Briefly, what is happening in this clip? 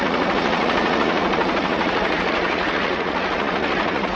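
Steady helicopter engine and rotor noise.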